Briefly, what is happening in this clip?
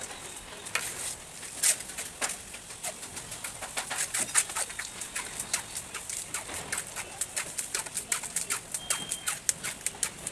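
Hand float rubbing over fresh cement-sand plaster on a wall, a rasping scrape in many short strokes, with birds calling now and then.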